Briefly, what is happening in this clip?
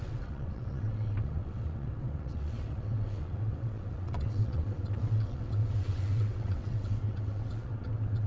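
Steady low engine and road rumble of a vehicle driving slowly, heard from inside the cabin.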